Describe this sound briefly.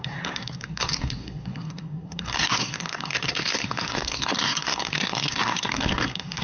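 Foil wrapper of a Pokémon card booster pack crinkling and crackling as it is opened and the cards are slid out.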